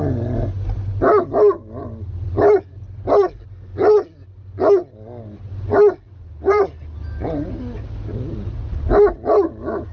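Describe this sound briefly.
Great Pyrenees dogs vocalising excitedly inside a car. First come wavering whines and yowls.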